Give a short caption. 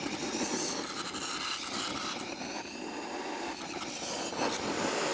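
Handheld butane blowtorch on a gas canister firing a flame onto melted cheese.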